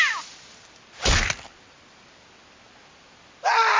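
A wavering cry slides down in pitch and fades out, then a single loud, deep thump comes about a second in. A steady pitched tone starts near the end.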